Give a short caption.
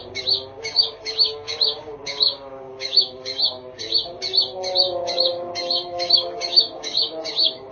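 Scarlet minivet (sepah raja) calling.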